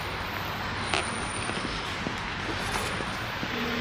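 Steady hiss of rain heard from inside a concrete parking garage, with a couple of faint clicks of footsteps.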